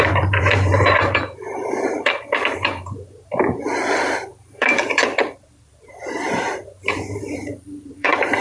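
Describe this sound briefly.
Scattered metal clicks and clinks of a scrench on the bar nuts and chain tensioner of a Stihl MS 661 chainsaw, as the nuts are loosened and the chain is tightened a little.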